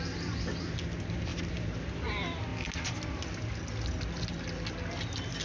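A tabby cat chewing raw chicken: irregular wet clicks and smacks of teeth and tongue on the meat, sharpest about three seconds in.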